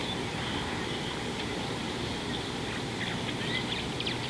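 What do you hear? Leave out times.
Wild birds chirping and calling in many short, overlapping notes over a steady outdoor background.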